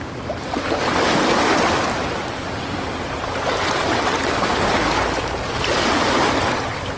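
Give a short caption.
Waves washing in on a shore.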